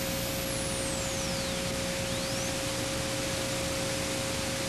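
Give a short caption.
Steady single-pitch reference tone from an analogue videotape, under tape hiss, accompanying a commercial's slate card.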